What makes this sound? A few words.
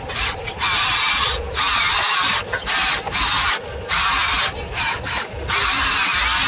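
RC excavator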